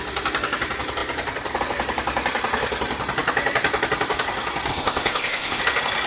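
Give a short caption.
Small gasoline compactor running with a rapid, even pulsing, over the steady idle of a mini excavator's engine.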